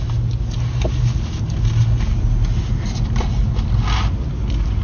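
Steady low rumble of a car idling, heard from inside the cabin, with faint rustling of food wrapping and a short rustle about four seconds in.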